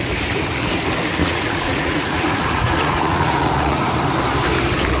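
Muddy floodwater from a flash flood rushing along a dry desert wash, a steady rush of water with no break.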